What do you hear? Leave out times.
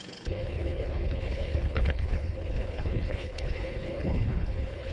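Wind buffeting the microphone and road noise from a moving bicycle.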